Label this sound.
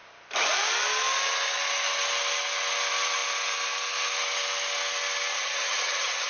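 chainsaw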